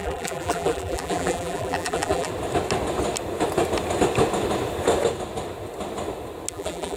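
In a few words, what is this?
train wheels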